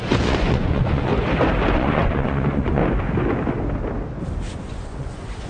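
A loud roll of thunder that breaks out suddenly and rumbles on, slowly fading.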